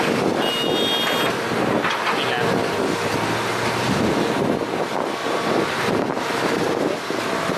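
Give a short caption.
Diesel engines of Hitachi Zaxis 200 hydraulic excavators and dump trucks running steadily under load while the excavators load the trucks, with a continuous clatter of soil and rock dropping into the steel truck beds.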